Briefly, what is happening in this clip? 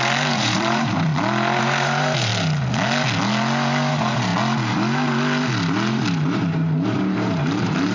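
Mega truck engine revving hard, its pitch rising and falling over and over as the truck accelerates and lets off.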